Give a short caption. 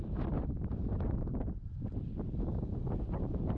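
Wind buffeting the microphone of a camera carried on a moving bicycle: a loud, rough rumble that never lets up, with irregular gusts.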